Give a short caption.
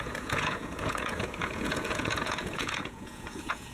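Dickie Toys City Liner toy tram rolling along plastic toy track, its plastic wheels rattling and clicking over the track.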